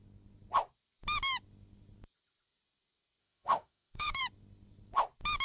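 Yellow rubber squeaky duck toys squeaked four times as they are pressed onto a plastic tray. Each is a short high squeak that dips in pitch at the end, preceded by a brief chirp and trailing into a lower steady buzz.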